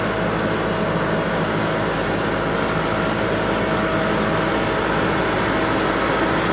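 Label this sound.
tractor engine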